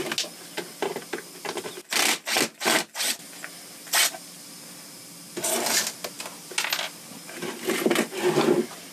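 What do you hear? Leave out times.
A curved sheet hopper piece being handled and turned over on a workbench: irregular rubbing and scraping.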